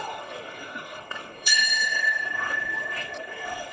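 Boxing ring bell struck once about one and a half seconds in to start round four, a sharp clang whose high ringing tone fades slowly. Arena crowd voices and chatter carry on underneath.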